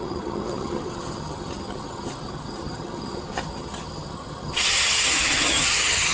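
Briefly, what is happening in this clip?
A small leafy maple branch being cut and brought down.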